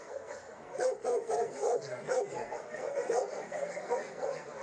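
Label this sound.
dog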